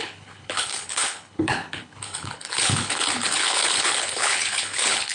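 Crinkly plastic wrapping of an L.O.L. Surprise ball being torn and crumpled: a few separate crackles, then a longer dense stretch of crinkling.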